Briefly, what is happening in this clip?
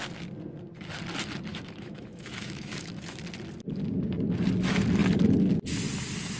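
Plastic compression bag crinkling and rustling as it is zipped shut and handled.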